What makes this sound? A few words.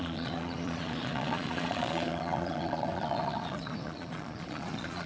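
fuel pouring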